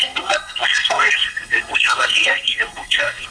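Speech only: a man talking in Spanish over a telephone line.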